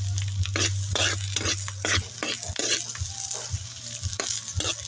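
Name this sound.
stir-frying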